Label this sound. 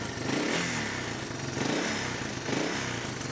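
ATV engine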